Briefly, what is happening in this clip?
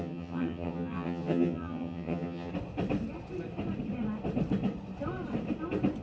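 Electric commuter train running at speed, heard from inside the passenger car: a steady rumble of wheels on rail with irregular clicks from the rail joints.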